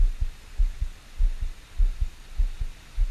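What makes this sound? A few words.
microphone thumps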